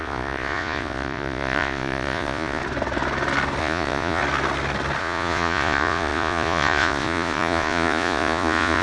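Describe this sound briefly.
Helicopter coming in to land: the steady beat of the main rotor with engine whine, growing louder as it approaches and descends.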